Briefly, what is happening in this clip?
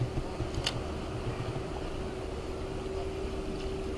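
Wind and small waves washing against the rocks of a jetty.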